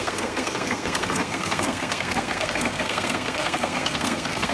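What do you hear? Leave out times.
Smallest 4-inch Rider hot air pumping engine running steadily, its mechanism making a fast, even run of clicks over a low hum.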